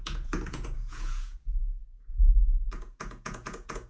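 Typing on a computer keyboard: a quick run of keystrokes, a low thump about two and a half seconds in, then another quick run of keystrokes near the end.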